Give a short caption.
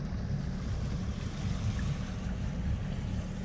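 Sailboat's inboard engine running steadily as the boat motors slowly, with wind noise on the microphone.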